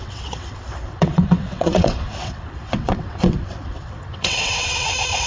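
A wooden Ford Model T trembler coil is set into a coil tester with a few knocks and clicks. Near the end the coil starts buzzing steadily and suddenly: its vibrator points are chattering as the tester fires it.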